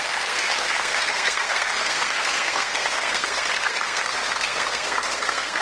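Audience applause: many hands clapping steadily in a large hall, beginning to ease off near the end.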